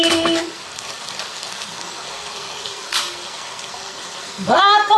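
A woman's voice singing unaccompanied holds a note that breaks off just under a second in. A pause with a faint steady hiss and a single click about three seconds in follows, and near the end she starts singing again.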